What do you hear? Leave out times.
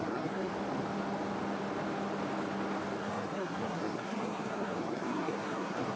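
A passenger motor ship's engine running steadily under way, a constant low hum, mixed with the rush of water churning in the propeller wake behind the stern.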